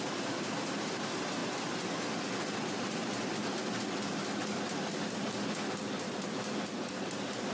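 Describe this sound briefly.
2006 Komori Lithrone LS 529+C five-colour sheetfed offset press with coater running at speed: a dense, steady mechanical clatter with a fast, even beat.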